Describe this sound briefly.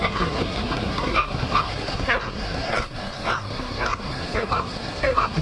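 Several dogs barking and yipping over and over in short calls, with some whimpering.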